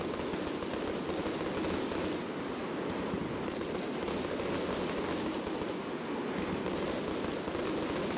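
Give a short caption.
Professional aerial firework display: a continuous barrage of shell bursts and crackle, the bangs following one another so closely that they run together without a pause.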